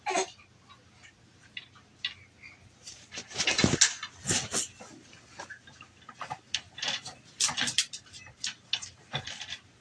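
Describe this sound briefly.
Wooden beads and parts of a toddler's bead-maze activity cube clicking and knocking as a baby handles them: irregular clicks.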